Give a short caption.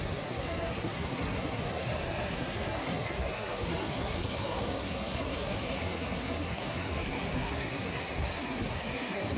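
Steady rushing noise of falling water and wind on the microphone.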